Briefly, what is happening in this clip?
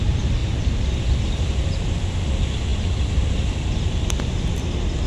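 Outdoor background noise: a steady low rumble under a hiss.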